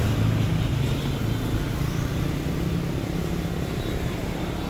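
Steady low engine rumble with a constant hum, loudest at first and slowly fading away.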